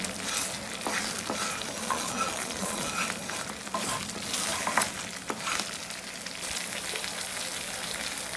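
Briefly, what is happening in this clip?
Wooden spoon stirring thick cheese sauce in a small metal saucepan, with irregular scrapes and taps against the pan over a steady sizzle.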